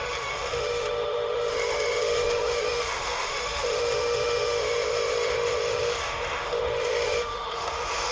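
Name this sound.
RC truck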